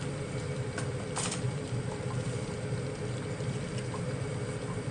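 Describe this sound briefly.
Steady fan hum with a low drone under it, from the kitchen's appliances as the induction cooktop runs.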